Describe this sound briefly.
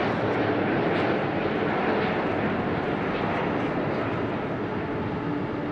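Boeing 777-300's twin jet engines on final approach passing close by.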